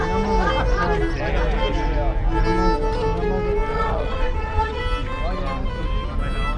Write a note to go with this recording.
Berlin Maybachufer, weekly market, busker, ambience. field radio - an ongoing experiment and exploration of affective geographies and new practices in sound art and radio. (Tascam iXJ2 / iPhoneSE, Primo EM172)